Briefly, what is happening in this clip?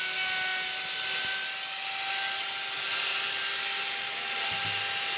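DCK KMR04-12 electric wood router running at speed and cutting along a board's edge: a steady high motor whine with the hiss of the bit cutting the wood.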